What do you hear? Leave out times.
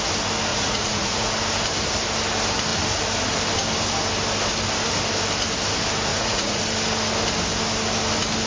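Triple-expansion steam engine running in a steamship's engine room: a steady, loud mix of steam hiss and machinery noise.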